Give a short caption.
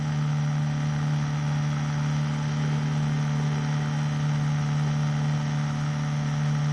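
The small piston engine of a powered hang glider running steadily in flight, a constant drone at one unchanging pitch.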